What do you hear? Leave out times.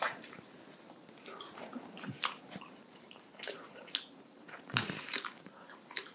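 A man chewing and biting rotisserie chicken close to the microphone: faint chewing broken by irregular sharp smacks and clicks.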